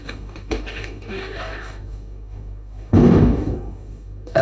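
A woman burps loudly about two and a half seconds in, and a second burp begins near the end, after chugging fizzy cumin masala soda. Before the burps there are faint clicks from the plastic soda bottle being handled.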